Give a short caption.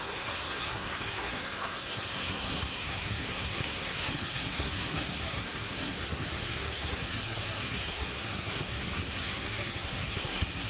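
Small fishing boat under way: its motor running steadily, with wind and water rushing past.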